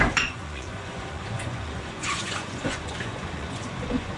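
Chicken pieces cooking in their own juices in a stainless steel pot, a faint steady sizzle and bubbling. A few light scrapes and clinks come from a plastic measuring spoon scooping salt out of a glass jar, one near the start and one about halfway through.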